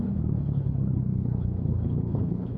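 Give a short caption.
Motorcycle engine running steadily while riding, a low drone whose pitch shifts slightly a couple of times, under an even rush of road and wind noise.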